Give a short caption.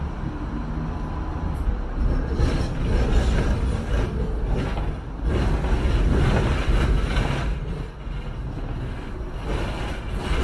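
Hong Kong double-decker electric tram running, heard from on board: a steady low rumble.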